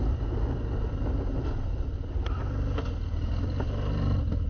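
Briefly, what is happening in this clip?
Harley-Davidson Dyna's V-twin engine running while riding, heard from the rider's seat as a deep, steady rumble mixed with road and wind noise.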